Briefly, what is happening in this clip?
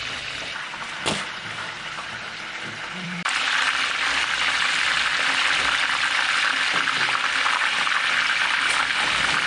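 Food frying in hot oil, sizzling steadily.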